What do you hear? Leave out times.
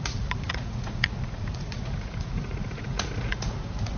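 Wood fire crackling in a fireplace: quiet, sparse and irregular sharp pops and ticks over a low steady hum.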